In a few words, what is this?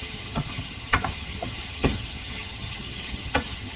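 frying food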